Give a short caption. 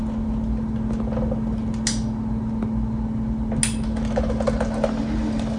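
Steady low electrical hum with light clicks and taps of small hard parts being handled.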